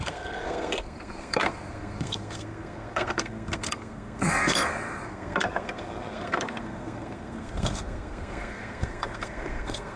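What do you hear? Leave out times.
Steel Allen key clicking and scraping against hex socket screws as it is set in and turned a little at a time, over and over, tightening the screws into a metal mounting bracket. Scattered sharp metal clicks, with a few short rushes of breathy noise.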